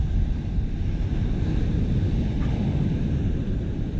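Wind buffeting the microphone in a steady low rumble, with surf breaking on the shore.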